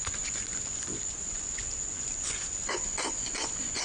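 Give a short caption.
Wild boar sow and piglets at a mud wallow.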